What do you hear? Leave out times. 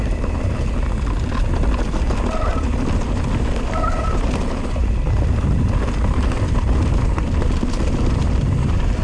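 Wind rushing over the microphone and a mountain bike's tyres and frame rattling over rocks and roots at speed on a rough downhill trail.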